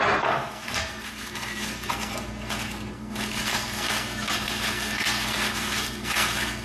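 Plastic wrapping crinkling and rustling as it is pulled off a cooking pot and its lid. The loudest rustle comes right at the start, followed by a run of small crackles.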